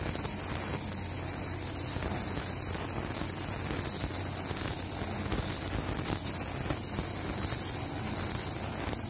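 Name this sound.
bale wrapper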